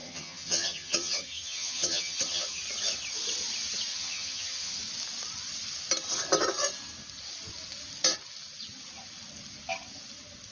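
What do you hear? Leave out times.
Onion, garlic and green chillies sizzling in oil in a metal karahi.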